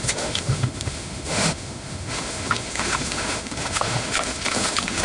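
A pig chewing and smacking its food: irregular short clicks, coming more often in the second half.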